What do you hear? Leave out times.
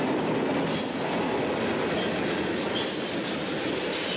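Freight cars of a CSX manifest train, tank cars and covered hoppers, rolling past close by: a steady loud rumble of steel wheels on the rails with a clicking rhythm.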